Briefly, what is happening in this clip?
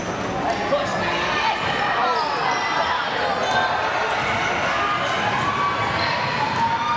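Basketball bouncing on a gym's hardwood court during a youth game, with short high sneaker squeaks and players' and spectators' voices ringing in the large hall.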